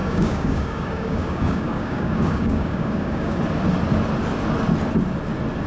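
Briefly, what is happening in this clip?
Tram running along a city street, heard from inside the car: a steady rumble of wheels on the rails.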